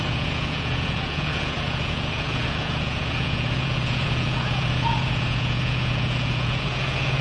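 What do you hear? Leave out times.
Boom lift's engine running steadily, a low even hum that swells slightly now and then.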